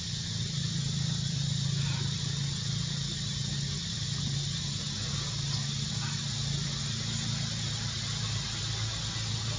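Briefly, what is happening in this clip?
Insects droning steadily at a high pitch in the forest canopy, with a low steady rumble underneath.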